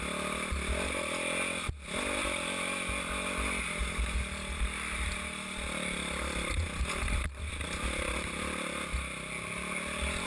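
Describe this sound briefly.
Dirt bike engine revving up and down as the throttle opens and closes over a rough trail, with gusty rumble and sharp knocks from the bumps picked up by the helmet-mounted microphone.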